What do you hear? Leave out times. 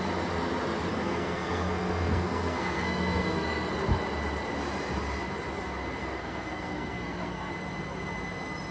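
A train passing through the station.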